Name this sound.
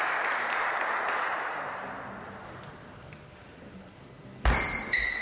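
table tennis ball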